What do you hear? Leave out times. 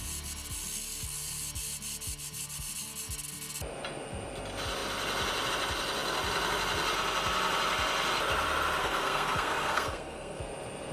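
Wood lathe spinning a wooden blank while a parting tool and chisel cut into it: a continuous scraping hiss of the steel shaving the wood.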